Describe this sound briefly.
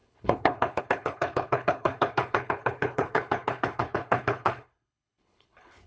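Hand sawing.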